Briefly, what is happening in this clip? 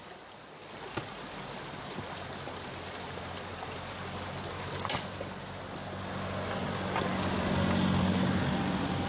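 Axe splitting firewood rounds on a chopping block.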